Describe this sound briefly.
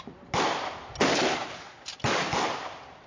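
Rifle shots from several shooters on a firing line, each a sharp crack with a ringing tail.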